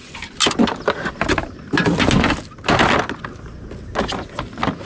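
A folding storage crate being unfolded and snapped together, its panels clicking and knocking into place in a string of sharp knocks and thunks.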